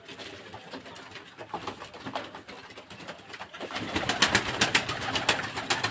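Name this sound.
pigeon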